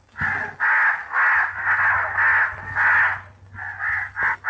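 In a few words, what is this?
crow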